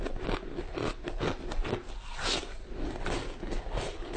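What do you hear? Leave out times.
Soft shaved ice being crunched and chewed close to the microphone: a long, irregular run of quick, crisp crunches.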